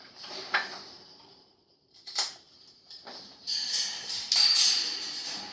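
Wire birdcage rattling and clinking as a Moluccan cockatoo swings upside down from the bars: two sharp knocks about a half and two seconds in, then a longer run of louder rattling from about four seconds.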